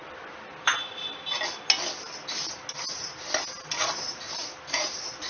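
A metal spatula scrapes and stirs wheat grains as they dry-roast in a metal kadhai, the grains rattling against the pan. The strokes start about half a second in and repeat about three times a second.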